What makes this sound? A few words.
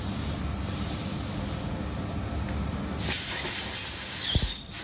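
moulding press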